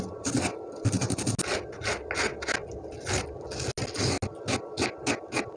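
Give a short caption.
Kitchen knife chopping vegetables on a wooden cutting board: a long run of quick, sharp taps as the blade cuts through green beans, carrot and green chilli and strikes the board, with some scraping as the pieces are pushed across the wood.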